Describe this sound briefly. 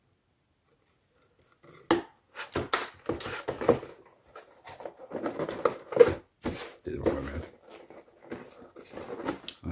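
Cardboard model-kit box being handled and turned over on a cutting mat.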